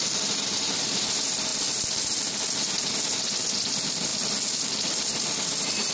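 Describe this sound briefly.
Submerged arc welding head running a seam on steel plate under a bed of flux: a steady hiss with a few sharp crackles now and then.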